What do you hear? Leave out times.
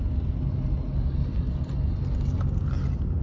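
Trail Honcho RC rock crawler working over rocks: a faint whine from its electric motor and gearing, with occasional clicks against stone, over a steady low rumble.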